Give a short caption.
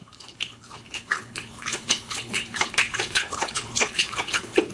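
Close-miked chewing of a mouthful of asparagus and steak.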